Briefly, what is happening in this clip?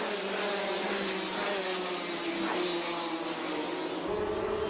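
Several two-stroke racing kart engines running hard on track, their pitches overlapping and rising and falling as the karts accelerate, brake and pass.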